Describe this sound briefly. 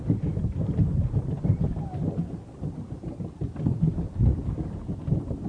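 Wind buffeting a phone's microphone in an uneven low rumble on open water, with small knocks and taps from the phone being handled.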